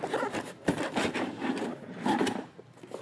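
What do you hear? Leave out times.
Cardboard shipping case being opened by hand and boxed trading-card packs slid out and stacked: irregular scraping, rubbing and rustling of cardboard with sharp knocks.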